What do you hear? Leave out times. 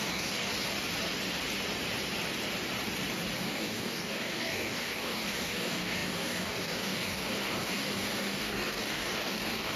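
O gauge model train rolling on three-rail tubular steel track, a steady rumble of wheels and motor.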